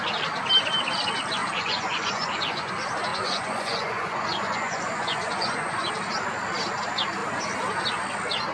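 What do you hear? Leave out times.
Wild birds calling: many short chirps and a few brief whistled notes over a steady background noise.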